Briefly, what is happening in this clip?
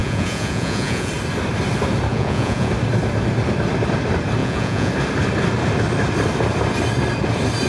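Freight train of railway tank cars rolling past.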